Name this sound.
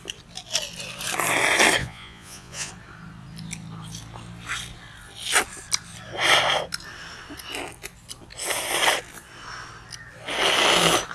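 eating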